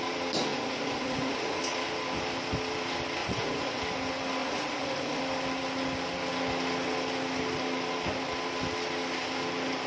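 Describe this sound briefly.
An electric pedestal fan running steadily, its motor humming under a constant whoosh of air. A few light knocks from the cardboard parcel being opened by hand.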